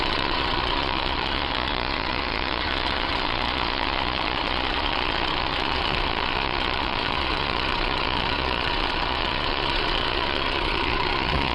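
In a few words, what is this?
garbage truck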